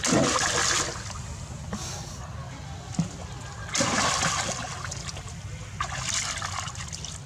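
Water splashing as a baby macaque thrashes and swims in a shallow muddy pond: a loud bout of splashing near the start, another about halfway through and a shorter one near the end.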